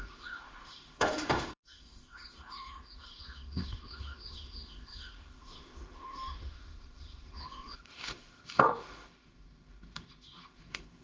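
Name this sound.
sheep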